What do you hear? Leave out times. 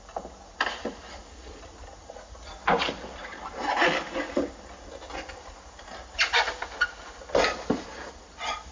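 Irregular footsteps, scuffs and knocks on wooden floorboards, with brief rustling of clothing, as a person is lifted and carried.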